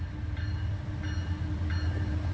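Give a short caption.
Freight train approaching and passing.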